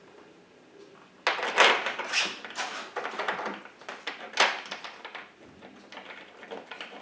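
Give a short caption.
Shop-made trolleys, steel brackets on pressed-on ball bearings, sliding and rolling in a steel Unistrut channel overhead. They make several bursts of rattling, scraping metal clatter with short quiet gaps between them.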